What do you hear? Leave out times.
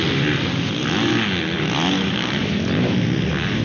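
Several dirt bike engines revving on a motocross track, their pitch rising and falling over and over as the riders work the throttle.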